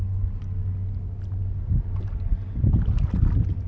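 Steady low rumble of wind on the microphone and water against a kayak hull. About three seconds in, a short, louder burst of splashing and knocking comes from handling a small snook in a rubber landing net beside the kayak.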